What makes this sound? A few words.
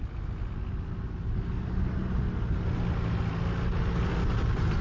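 truck engine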